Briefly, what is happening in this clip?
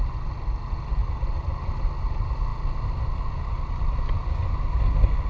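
Motorcycle engine running steadily while being ridden, with a strong low rumble.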